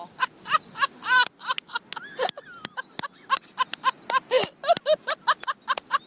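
People laughing in a rapid, uneven run of short pitched bursts, trailing off from a falling shout just before.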